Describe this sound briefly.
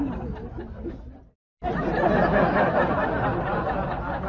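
Laughter and chatter from a group of people.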